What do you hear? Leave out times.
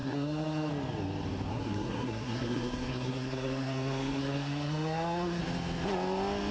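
2006 Kawasaki ZX-10R's inline-four engine running steadily at low revs while the bike comes to a stop.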